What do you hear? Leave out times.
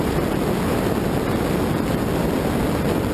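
Steady rush of wind and road noise on a low-mounted action camera's microphone as the vehicle drives on a wet road, with tyres hissing on the wet surface.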